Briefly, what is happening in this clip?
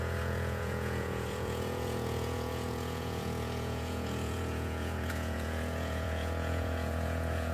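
Small engine of a knapsack power sprayer running steadily at working speed as it sprays, its pitch wavering a little.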